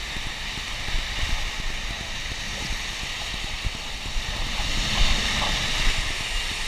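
Wind buffeting the microphone over the steady wash of sea surf on the shore, with the noise swelling for a second or so near the middle.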